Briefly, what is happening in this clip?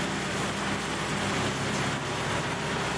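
Engines of pumps and pump trucks running steadily, several drones layered into one loud din.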